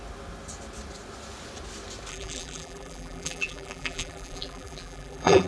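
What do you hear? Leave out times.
Red wine pouring from a bottle into a large wine glass.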